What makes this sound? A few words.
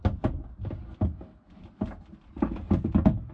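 plastic handling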